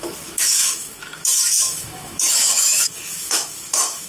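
A steel spatula scraping and stirring in an aluminium kadai, tossing shredded porotta. It makes a series of short metal-on-metal scrapes, about one a second.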